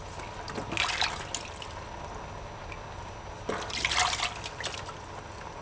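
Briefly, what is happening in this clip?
Water splashing and dripping in a stainless steel bowl as cauliflower florets are rinsed by hand and lifted out, in several short bursts.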